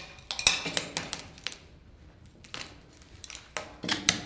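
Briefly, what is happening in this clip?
Broken mirror tiles and glass shards clinking and crunching under high-heeled sandals as someone walks over them.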